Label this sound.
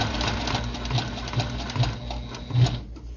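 sewing machine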